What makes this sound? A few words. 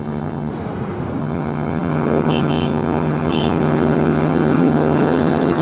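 jet aircraft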